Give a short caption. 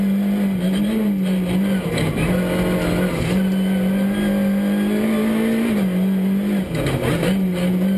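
Škoda Fabia R2 rally car's four-cylinder engine at full stage pace, heard from inside the cabin: revs climb steadily and drop sharply at each gear change, repeating many times.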